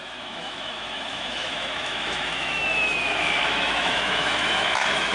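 Radio-controlled scale trucks running, heard as a steady hiss with a faint electric drive whine that falls in pitch about three seconds in. The sound swells as it fades in, and there is a single click near the end.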